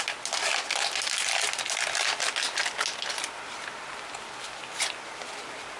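Foil booster-pack wrapper crinkling and tearing as it is pulled open and the trading cards are drawn out. The crinkling stops about three seconds in, leaving only faint handling of the cards.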